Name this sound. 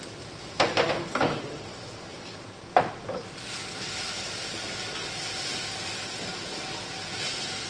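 chopping and frying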